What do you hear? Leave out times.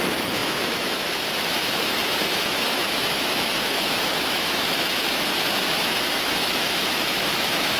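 Mountain waterfall running at peak snowmelt runoff: a loud, steady rush of falling water.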